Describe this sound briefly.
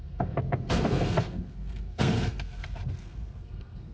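A loud, steady noise stops abruptly.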